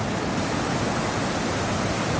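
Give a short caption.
A river in full flood: fast, muddy floodwater rushing past in a loud, unbroken noise.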